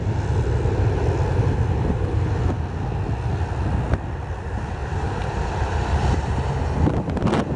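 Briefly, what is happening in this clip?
Airliner engines running at an airport.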